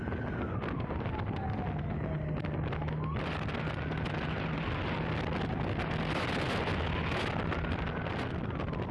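Fire engine siren wailing, its pitch rising and falling slowly about every three seconds, over a steady engine hum and wind rushing on the microphone from the moving truck.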